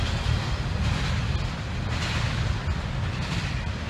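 Double-stack container train rolling away into the distance, a steady low rumble of wheels on rail that fades slowly.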